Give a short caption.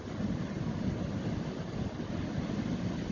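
Steady rush of floodwater pouring over a concrete weir spillway.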